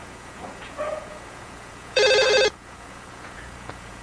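A telephone ringing: one short ring of about half a second, a little over two seconds in.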